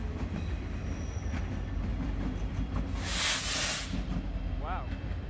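Freight train rolling past at close range, its cars and rear locomotives giving a steady low rumble over the rails. A loud hiss about three seconds in lasts under a second and is the loudest sound.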